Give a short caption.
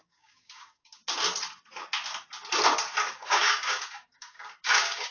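Water splashing and sloshing as a hand scoops it from a ceramic squat toilet pan with a glass. It comes in irregular bursts.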